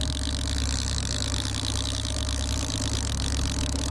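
Boat motor running steadily at trolling speed, a constant low hum with a steady high hiss over it.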